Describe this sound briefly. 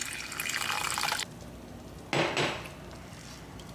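Black coffee poured from a glass mason jar into a saucepan of hot cocoa.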